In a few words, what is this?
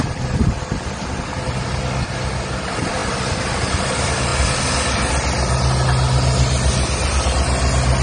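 engine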